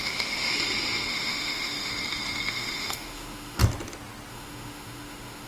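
Lithe sub-ohm vape tank hissing with a high whistle as air is drawn through its small airflow holes during a steady inhale of about three seconds, a draw described as noisy. A single sharp knock follows about three and a half seconds in.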